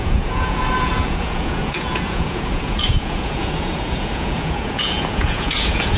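Long plastic water pipe being handled, clicking and knocking lightly against other pipes and fittings. There are a few scattered taps, then several in quick succession about five seconds in, over a steady low rumble.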